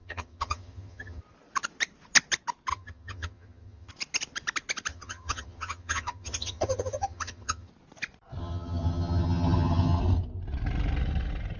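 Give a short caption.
Ring-tailed lemur giving runs of short, sharp clicks and squeaks.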